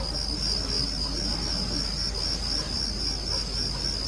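Crickets chirping steadily in a high, evenly pulsing trill of about four chirps a second, over a low steady hum.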